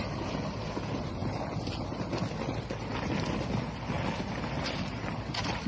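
KamAZ truck's diesel engine running steadily under load as it pushes through broken river ice and slush, with water sloshing and ice chunks grinding, and a few sharp cracks about one and a half seconds in and near the end.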